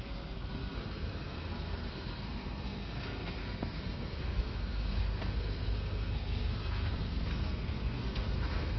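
Steady low machinery hum with a buzz, made up of several steady tones, and a few faint clicks in the second half.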